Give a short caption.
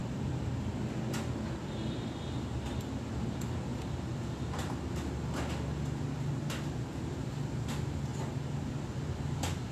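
Computer mouse and keyboard clicking now and then as web pages are opened and scrolled, over a steady low mechanical hum in the room.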